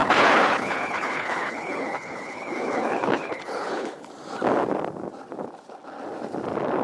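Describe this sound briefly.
Edges scraping and hissing over packed, groomed snow on a downhill run, with wind buffeting the microphone.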